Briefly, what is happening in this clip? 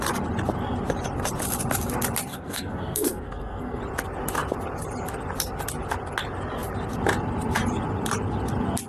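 Hands handling a hard plastic clamshell package and picking at its sticker seal: scattered sharp clicks and crackles of the plastic, irregularly spaced, over a steady background hiss.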